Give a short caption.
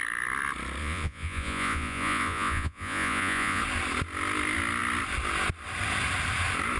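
Honda CRF450 dirt bike's single-cylinder four-stroke engine pulling away and running hard around a motocross track, heard from a helmet-mounted camera.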